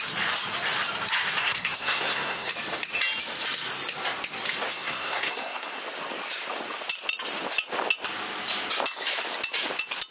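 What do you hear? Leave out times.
Metal-on-metal clinking and tapping: a busy run of small sharp knocks.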